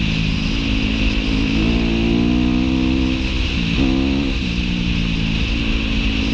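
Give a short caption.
Dirt bike engine under way, pitch climbing and falling over and over as the rider works the throttle and shifts gears. The engine note drops briefly at each shift.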